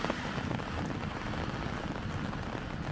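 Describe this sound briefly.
Light rain on a wet city street.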